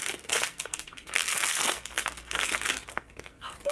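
Foil wrapper of a Smiski blind-box figure being crinkled and pulled apart by hand, in repeated bursts.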